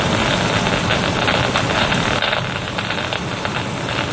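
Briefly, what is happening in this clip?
Rain falling steadily, a dense crackling patter of drops.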